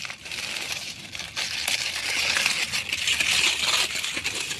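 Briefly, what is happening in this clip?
Aluminium foil crinkling and crackling as it is peeled open and pulled back by hand from a roasted chicken parcel. It comes in stretches with short pauses between handfuls.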